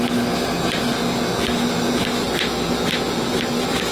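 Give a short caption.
Kitchen knife slicing fresh strawberries on a cutting board.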